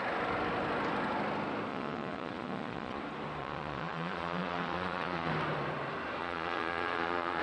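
Motor vehicle engine and road noise, loud and steady, with the engine pitch rising and then falling around the middle.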